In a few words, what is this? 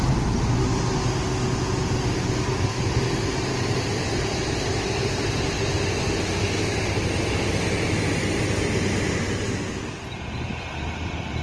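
truck engine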